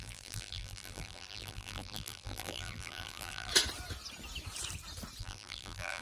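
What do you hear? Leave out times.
Many ducklings peeping in short, high calls throughout.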